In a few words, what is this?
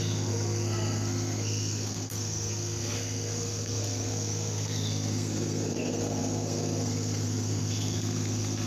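engine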